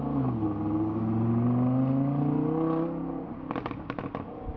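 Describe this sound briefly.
Audi R8's V10 engine accelerating hard away.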